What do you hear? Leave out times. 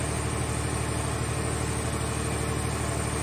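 Mobile car shell baler's hydraulic power unit running steadily, a low even drone, as its grab arm lifts a scrapped car body into the baling chamber.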